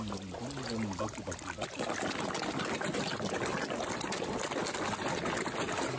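A dense crowd of carp splashing and churning the water surface as they jostle for food. The splashing thickens and grows louder about one and a half seconds in.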